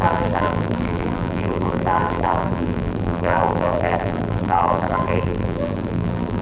South Satellite, SeaTac Airport - SeaTac #1
Seattle-Tacoma International Airport, downstairs at the entrance to the South Satellite shuttle subway. I never liked the way the Muzak keeps seeping in.
King County, Washington, United States of America, 19 December 1998